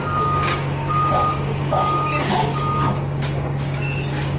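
Warning beeps on a city bus: four short, evenly spaced beeps on one steady tone that stop about two-thirds of the way through. Underneath are the bus's steady running hum and a few regular clicks.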